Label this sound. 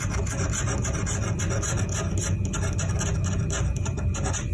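scratch-off ticket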